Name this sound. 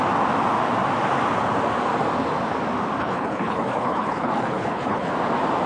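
ambience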